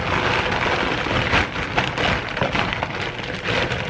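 Frozen broccoli florets poured from a plastic bag into a slow cooker's crock of creamy liquid: a dense, continuous clatter of many small knocks as the frozen pieces tumble onto each other and into the crock.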